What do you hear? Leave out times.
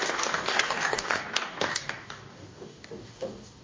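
Audience applauding.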